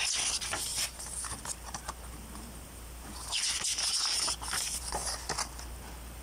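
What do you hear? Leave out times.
Pages of a paper CD booklet being turned by hand.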